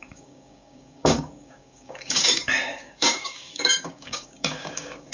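Dishes and eating utensils clattering: a sharp knock about a second in, then a run of shorter clinks and scrapes.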